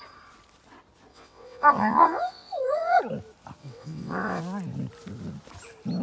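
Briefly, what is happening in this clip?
Dogs playing rough, giving short bursts of growls and yelping whines that bend up and down in pitch, about half a dozen in all with quiet gaps between.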